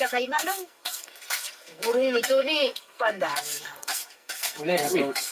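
A steel spoon clinking and scraping against a steel plate and bowl in quick, irregular clicks as someone eats, with a woman's voice talking in short phrases between the clinks.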